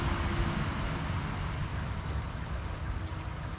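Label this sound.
engine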